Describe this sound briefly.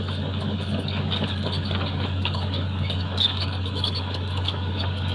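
Crawler excavator's diesel engine running steadily as the machine moves, with scattered short metallic clinks.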